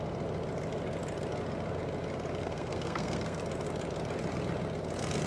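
A Jeep-bodied mud-bog truck's engine running steadily at low revs, a continuous low drone. A short burst of hiss rises a little after five seconds in.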